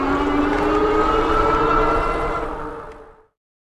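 Fat-tire electric bike riding along at speed: a steady whine rising slightly in pitch over low wind rumble on the microphone, fading out about three and a half seconds in.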